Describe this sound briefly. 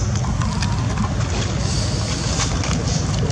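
Outdoor ambience: a steady high hiss over a low rumble.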